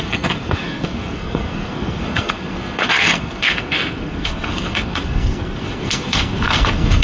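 Footsteps crunching and scuffing on crusted snow and ice over rock, a run of irregular crunches with the loudest cluster about three seconds in.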